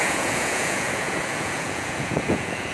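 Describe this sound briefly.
Sea surf breaking and washing up a sandy beach in a steady rushing hiss, with wind on the microphone.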